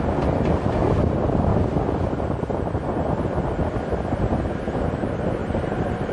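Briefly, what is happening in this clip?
Steady rushing noise of wind and rough sea aboard an offshore supply ship under way, with waves breaking along the hull and a low rumble underneath.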